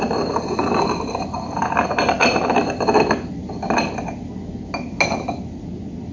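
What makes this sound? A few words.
teaware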